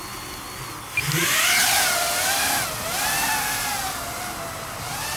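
EMAX Babyhawk 2S brushless micro quadcopter's motors and propellers: a thin high whine at idle, then about a second in they spin up hard as it lifts off. The whine keeps rising and falling in pitch with the throttle as it flies.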